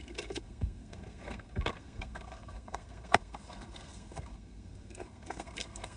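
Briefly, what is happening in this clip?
Irregular metallic clicks, clinks and light knocks of hand tools and metal parts being handled during work on the car, with a few sharper knocks among them.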